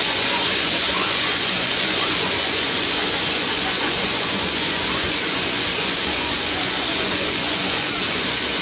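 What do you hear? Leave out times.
Hamilton Beach food processor running steadily, its blade grinding dry dog kibble into a powder: an even whirring hiss with no let-up.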